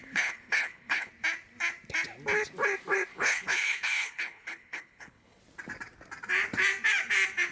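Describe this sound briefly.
Mallard-style duck calls blown hard in repeated runs of loud quacks and fast chuckling notes, sometimes overlapping, the hunters' calling to bring passing ducks in to the decoys.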